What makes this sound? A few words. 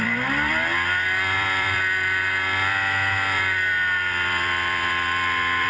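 motorcycle engine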